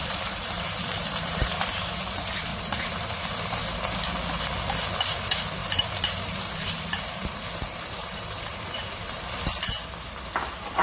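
Soaked val dal sizzling and crackling in hot spiced oil in a steel kadai, just after it is poured in, with a metal spatula in the pan. A brief louder burst comes about ten seconds in, and the sizzle is quieter after it.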